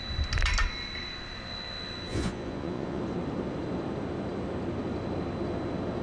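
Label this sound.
drilling rig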